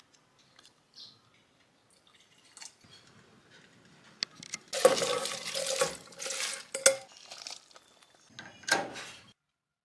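Shredded cabbage tipped from a stainless-steel bowl into a pot of fish soup: a rustling, clattering rush of leaves with sharp clinks of metal on metal, lasting about three seconds. It is followed by a second, shorter burst.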